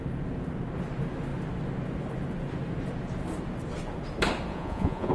trainstation atmopheric+door 001
train doors + general platform sound
door-sound, field-recording, platform, rail, railway, railway-station, station, train, trains